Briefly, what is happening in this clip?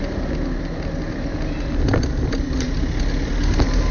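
Street noise from a moving bicycle: low rumble of tyres and wind on the microphone, with a car engine running close by and scattered clicks and rattles.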